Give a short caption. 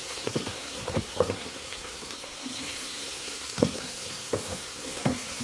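Sliced onions sizzling in hot oil in a steel wok.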